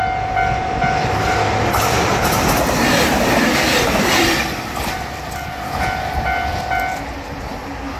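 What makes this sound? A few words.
railroad crossing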